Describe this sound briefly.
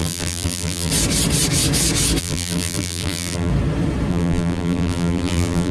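Sandpaper rubbed by hand in quick back-and-forth strokes along a wooden shovel handle, stripping off the old varnish. There are brief pauses a few times.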